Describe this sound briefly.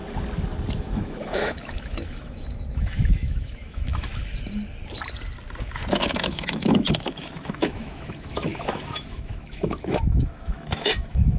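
Scattered knocks and clatter of gear being handled in a small fishing boat.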